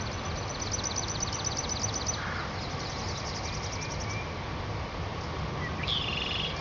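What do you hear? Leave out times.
Songbirds singing outdoors: high, rapid trills of evenly repeated notes come several times.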